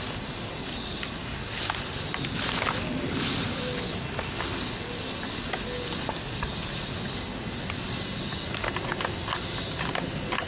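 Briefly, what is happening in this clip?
Insects chirring in a grassy summer field.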